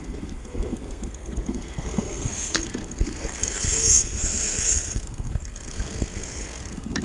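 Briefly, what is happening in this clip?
Water slapping and knocking against the boat's hull by the camera, with the fast ticking of a fishing reel being cranked early on as a hooked fish is fought.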